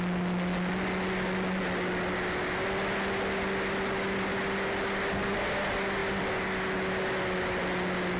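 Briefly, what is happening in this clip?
Small electric RC biplane's motor and propeller humming steadily in flight, heard from a camera on the airframe, with wind rushing over it. The pitch steps up and down a few times as the throttle changes.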